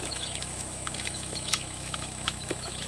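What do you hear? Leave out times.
Outdoor creekside ambience: a steady high-pitched insect drone, scattered faint bird chirps, and a few light clicks.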